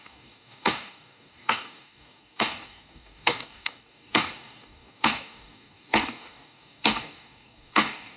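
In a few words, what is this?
wood chopping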